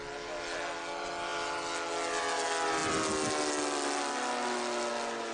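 Laser 160 inline twin four-stroke engine of a large radio-controlled P-51 Mustang making a pass. It grows louder to about three seconds in, then drops in pitch as the plane goes by.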